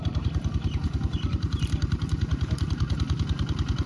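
A small engine running steadily at idle, with a rapid, even chugging.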